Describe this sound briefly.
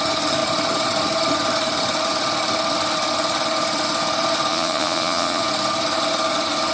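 A motor-driven machine running steadily with a fixed, even hum.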